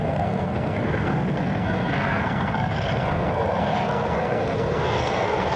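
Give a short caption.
F-35B's Pratt & Whitney F135 jet engine and lift fan running loud in a hover, a steady deep roar.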